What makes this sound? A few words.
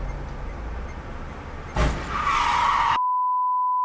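car crash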